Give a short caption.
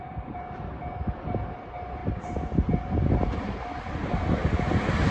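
Japanese level-crossing warning bell ringing in a steady repeating ding, while a train passes.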